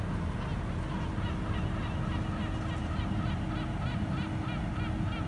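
A bird calling in a fast run of short notes, each rising and falling in pitch, about three a second, starting a second or so in. Under it is a steady low noise.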